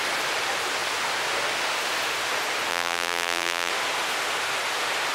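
Steady wash of ocean surf breaking on the sandbar and running up the beach, an even hiss without a break.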